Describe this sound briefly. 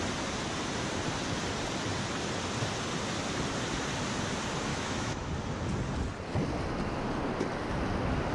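Rushing whitewater of a river rapid and weir.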